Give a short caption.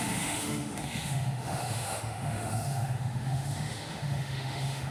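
Many full-size demolition derby cars' engines revving hard at once, loud and continuous, with pitch rising and falling as drivers floor them, and scattered sharp crashes of the cars ramming into each other.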